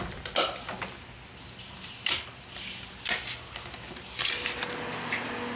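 A dull, heavy thump, then three sharp clicks spread about a second apart, and a brief rustle near the end.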